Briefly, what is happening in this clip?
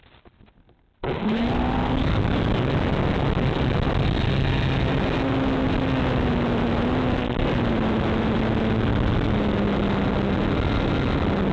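A radio-controlled model airplane's motor and propeller, heard from a camera mounted on the plane.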